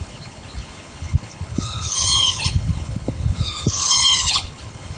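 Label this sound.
lapwing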